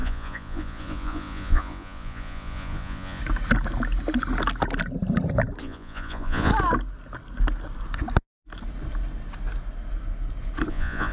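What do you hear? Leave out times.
Seawater sloshing and splashing around a GoPro Hero 9 in its waterproof housing at the water's surface, over a constant low rumble.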